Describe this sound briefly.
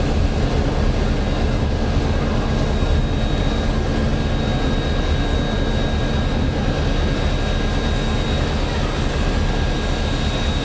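Canadian National steam locomotive under steam, moving slowly onto and around a turntable: a steady hiss and rumble with a thin, high, constant whine.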